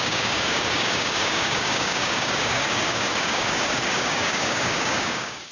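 Waterfall cascading down a rocky ravine: a steady, even rush of falling water that fades out about five seconds in.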